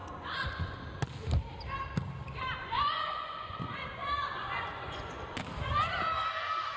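Indoor volleyball match sound: court shoes squeaking on the floor in several drawn-out squeaks, with a few sharp thuds of the ball being struck.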